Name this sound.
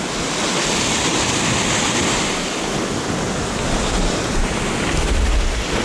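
ocean waves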